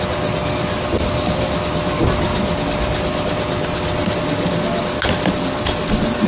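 Screwdriver driving a self-tapping screw into an electric fan motor's housing: scattered small metallic clicks and taps, more of them in the second half, over a steady hiss with a faint hum.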